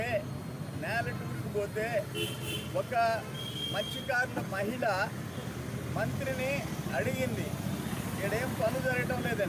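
A man speaking Telugu in a continuous, forceful delivery into close microphones, over a steady low background rumble.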